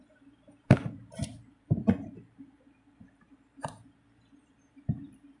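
A painted plastic bottle being handled and turned, knocking sharply against a hard surface about six times, over a faint steady low hum.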